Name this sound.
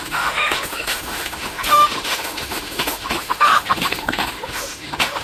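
chicken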